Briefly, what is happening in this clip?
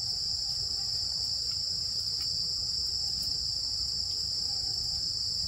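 Steady, unbroken high-pitched shrilling of an insect chorus.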